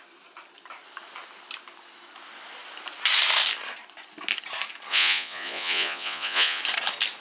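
Metal leash chain and collar jingling as a Shiba Inu moves about, with a few louder short bursts of noise, the loudest about three and a half seconds in.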